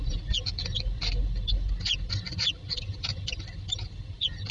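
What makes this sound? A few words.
bird chicks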